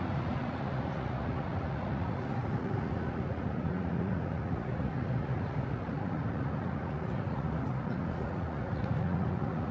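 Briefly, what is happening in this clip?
Steady city street traffic heard from ten floors up: a continuous low hum of vehicle engines and tyre noise.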